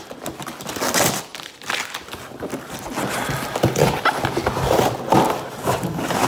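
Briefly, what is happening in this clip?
Cardboard shipping box being torn open by hand: packing tape ripping and flaps tearing and bending, with packing material rustling and crinkling. Irregular.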